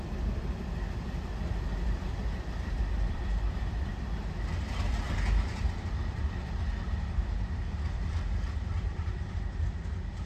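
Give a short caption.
Two ALCO WDM3A diesel locomotives, each with a V16 ALCO 251 engine, working a passenger train past: a deep engine rumble with wheels clacking over the rail joints.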